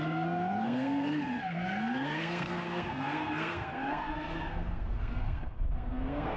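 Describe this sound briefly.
Drift cars sliding through corners, their engines revving hard in repeated rising and falling sweeps, with tyres squealing and skidding on the asphalt.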